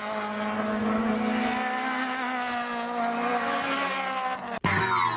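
Race car engine held at high revs, a steady buzzing note that wavers slightly. About four and a half seconds in it cuts off abruptly and a short whoosh sweeps downward in pitch.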